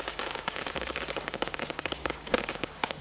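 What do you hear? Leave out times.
A Jai Manoj 5000-wala firecracker chain (lari) going off.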